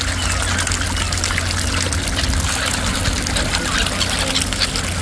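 Water splashing and trickling as a flock of mute swans dabble and feed at the surface, over a steady low rumble.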